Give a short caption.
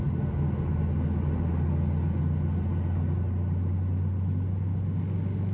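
Cabin hum of a Boeing 737 MAX 8 taxiing, its CFM LEAP-1B engines at idle: a steady low drone with a few held tones.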